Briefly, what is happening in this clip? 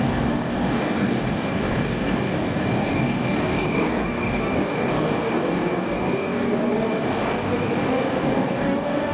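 Metro train pulling out of the station: its traction motors whine, rising in pitch as it speeds up, over a steady rumble of wheels on rail.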